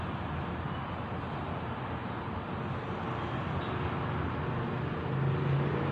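Steady background rumble of road traffic, with a low engine hum growing louder about five seconds in.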